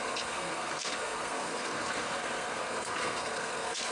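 Sharp metallic clicks and clinks at irregular intervals, about one a second with a louder pair near the end, from hand tools and fittings being worked on an overhead catenary wire. They sound over a steady background noise.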